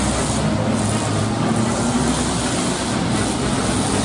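Engines of several demolition derby cars running and revving together: a loud, steady engine noise.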